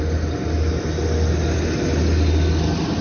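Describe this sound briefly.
Transport for Wales Class 197 diesel multiple unit pulling out and passing close by, its diesel engines throbbing.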